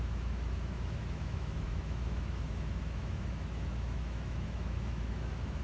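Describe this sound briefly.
Cabin sound of a New Flyer Xcelsior XN40 bus under way: the Cummins L9N natural-gas engine and drivetrain give a steady low rumble over road noise.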